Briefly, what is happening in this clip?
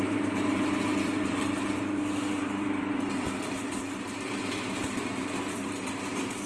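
Rothenberger R600 sectional drain-cleaning machine running steadily, its electric motor spinning the coiled steel spiral cable down a clogged drain pipe.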